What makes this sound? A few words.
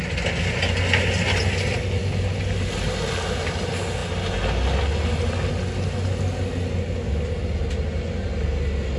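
diesel engine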